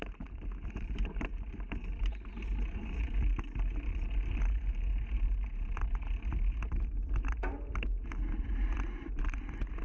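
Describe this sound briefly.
Wind buffeting the microphone as a mountain bike is ridden fast down a dirt trail, with a steady low rumble and constant rattling and knocking from the bike over roots and bumps.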